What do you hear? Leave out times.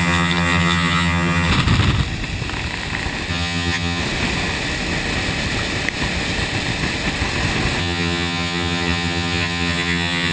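Motorcycle cruising at highway speed.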